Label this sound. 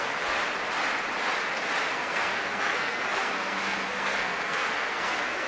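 audience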